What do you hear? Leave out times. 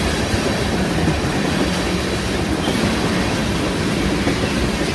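Norfolk Southern freight train passing: a bell rings in steady, even strokes as it draws near.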